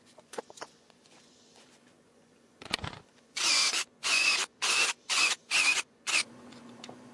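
DeWalt cordless drill/driver run in about six short, loud trigger bursts, each a motor whine lasting under half a second, as it drives screws into a reclaimed oak blank. Light handling clicks come before the bursts, and a low steady hum comes after them.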